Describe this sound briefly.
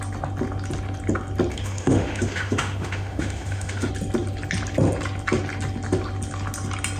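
Two miniature dachshunds eating raw mince from ceramic bowls: faint wet licking, lip-smacking and chewing with scattered sharper clicks, over a steady low hum.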